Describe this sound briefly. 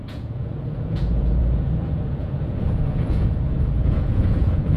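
Vehicle engine and road noise heard from inside the cab while driving.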